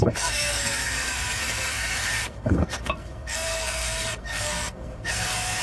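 Cordless Milwaukee M12 rotary tool spinning a wire wheel against a rusty cast caliper bracket, scrubbing it clean. It runs in several spells with short pauses between them: a steady motor whine under the scratching of the bristles on the metal.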